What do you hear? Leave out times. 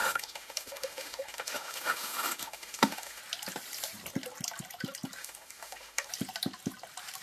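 Water sloshing and dripping, with scattered clicks and sharp knocks.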